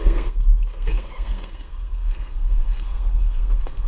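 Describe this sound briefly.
Riding noise of a 2020 Sur-Ron electric dirt bike on a bumpy dirt trail: a steady whir of motor and chain with tyre noise, a few knocks over bumps and a heavy wind rumble on the camera microphone.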